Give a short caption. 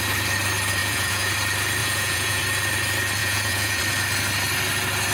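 An EFL 2 mk3 mechanical sieve shaker running a stack of test sieves loaded with a gravelly soil sample.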